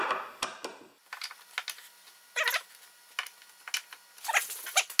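Wood screws being turned by hand with a screwdriver into a hardboard vise face: a run of short squeaks and clicks as the screws tighten, with a sharp click just after the start.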